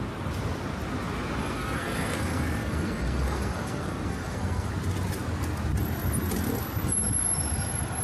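Road traffic on a town street: cars passing with a steady low rumble, and a short knock about five and a half seconds in.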